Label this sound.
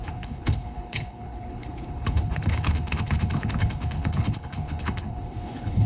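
cassette deck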